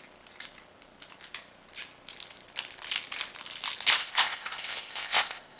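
Foil wrapper of a Magic: The Gathering booster pack crinkling and tearing as it is pulled open by hand, in irregular crackles that are loudest from about three and a half to five seconds in.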